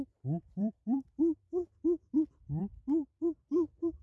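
A man's voice hooting a steady run of short 'hoo' sounds, about three a second, each rising and falling in pitch: a playful laughter-yoga vocalisation.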